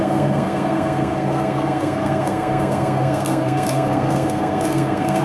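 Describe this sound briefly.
Metal lathe running with a steady hum while a scissor knurling tool's wheels roll under pressure on a hard steel bar, tracking into the existing knurl.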